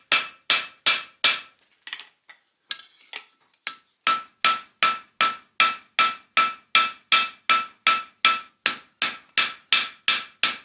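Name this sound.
hammer on anvil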